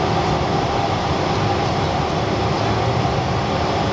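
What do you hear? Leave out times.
Steady in-flight cockpit noise of a Cessna Citation Latitude business jet: airflow over the fuselage and the hum of its Pratt & Whitney Canada PW306D1 turbofans, an even rumble heard from inside the cockpit.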